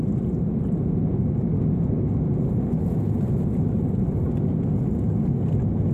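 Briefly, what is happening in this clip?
Steady, even roar of an airliner cabin at cruise altitude, a low rush of airflow and engine noise heard from a window seat.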